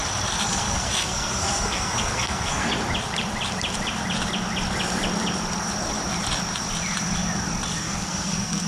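Spinning reel being cranked to retrieve the lure: a run of quick, even ticks, about five a second, over a steady high whine.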